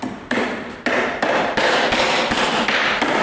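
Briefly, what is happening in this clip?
Hammer blows on timber, most likely nails being driven into wooden formwork battens.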